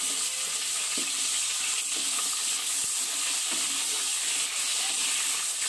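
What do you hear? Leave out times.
Potato halves frying in hot oil in a pan, a steady high sizzle.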